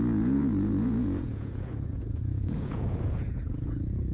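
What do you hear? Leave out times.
Dirt bike engine being ridden on a motocross track, heard from on board.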